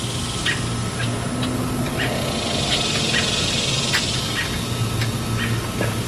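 Light, irregular metallic clicks of a bicycle drive chain and its split master link pieces being handled and fitted, over a steady low hum.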